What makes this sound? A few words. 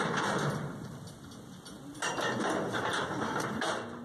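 cattle chute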